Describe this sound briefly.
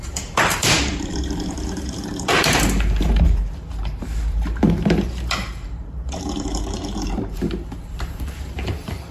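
Bench work on a small engine.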